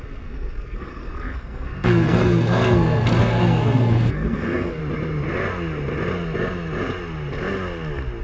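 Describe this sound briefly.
Stand-up jet ski engine blipped over and over.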